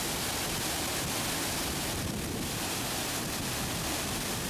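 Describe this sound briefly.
Waterfall plunging into its pool: a steady, loud rush of falling water that stays even throughout.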